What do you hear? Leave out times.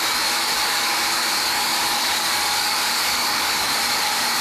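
Large sawmill band saw running and ripping a small teak log into slabs: a loud, steady, high-pitched whine over a dense rushing noise.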